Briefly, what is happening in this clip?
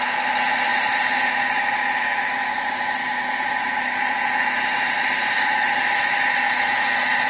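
Shimizu electric water pump running steadily, a constant motor hum with a high whine and hiss.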